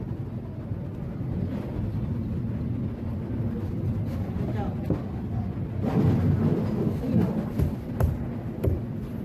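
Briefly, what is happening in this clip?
A large knife chopping on a wooden block: a dozen or so sharp, separate chops at irregular intervals.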